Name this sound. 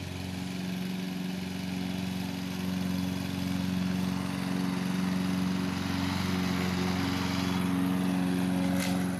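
lawn mower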